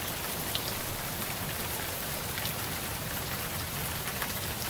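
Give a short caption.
Steady rain falling on a surface, with an occasional sharp single drop tick: a rain track of the kind used to mask layered subliminal affirmations.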